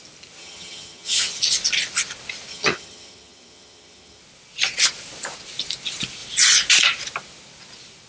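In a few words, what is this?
desk handling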